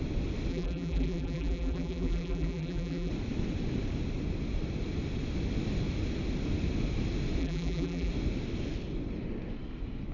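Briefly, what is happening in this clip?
Wind buffeting the camera's microphone in flight under a tandem paraglider.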